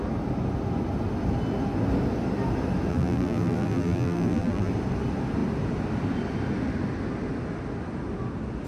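Passenger train running on the rails: a steady rumble of wheels and coaches, with a brief hiss just before the end.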